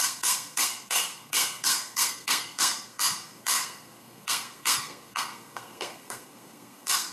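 Hand claps in a steady run of about three a second. They become sparser and fainter past the middle, with a short gap, then come back stronger near the end.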